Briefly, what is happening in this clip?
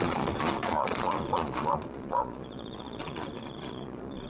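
Horses' hooves clip-clopping on hard ground as several horses pass.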